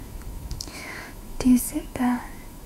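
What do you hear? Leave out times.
A woman whispering close to a fluffy-covered microphone, with a few short voiced syllables and small clicks between them.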